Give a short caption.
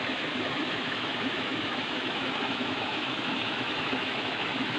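Shallow creek water running steadily over rocks in a continuous rush.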